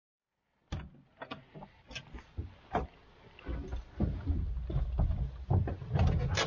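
Irregular clicks, knocks and rattles with rustling of someone moving about and handling things inside a tractor cab. They start about a second in.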